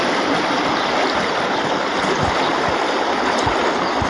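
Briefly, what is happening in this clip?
Shallow village stream running steadily through a stone-walled channel, a continuous rushing of water over small riffles.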